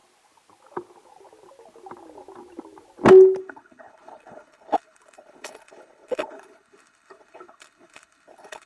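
A speargun shot underwater at a carp: one sharp crack about three seconds in, with a brief ringing tone after it. Faint underwater clicks and rustles come before and after.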